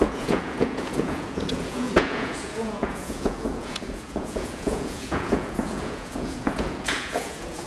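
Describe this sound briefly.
MMA gloved strikes landing during a cage fight: a rapid, irregular series of sharp smacks and thuds.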